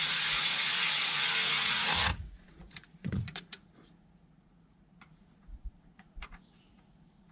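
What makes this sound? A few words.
electric ratchet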